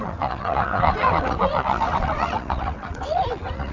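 A flock of greylag geese honking: many short calls overlapping in a continuous chorus.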